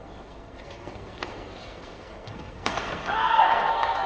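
Badminton rally in an indoor hall: a few faint racket strikes on the shuttle, then about three seconds in spectators start shouting loudly, several voices at once.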